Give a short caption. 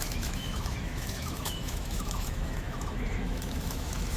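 Outdoor ambience: a steady noisy background with scattered short, high chirping animal calls.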